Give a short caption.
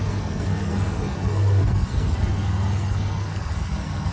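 Galloping Goose rail motorcar's engine running with a steady low drone as the car backs along the track.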